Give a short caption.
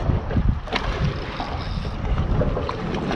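Wind gusting on the microphone in low rumbles.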